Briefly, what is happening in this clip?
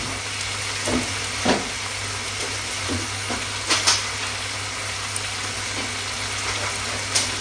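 Sliced chicken breast in oyster and dark soy sauce sizzling steadily in a granite-coated wok, with scattered sharp pops over a steady low hum.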